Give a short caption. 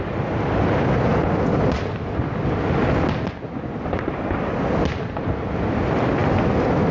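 Aerial firework shells bursting one after another.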